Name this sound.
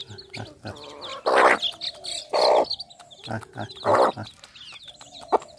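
chicken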